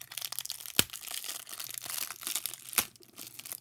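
Clear plastic wrapping crinkling and crackling as it is handled and pulled open, with two sharp snaps, one about a second in and one about three seconds in.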